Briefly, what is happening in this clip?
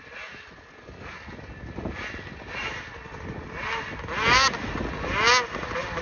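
Ski-Doo 600RS snowmobile's two-stroke engine idling.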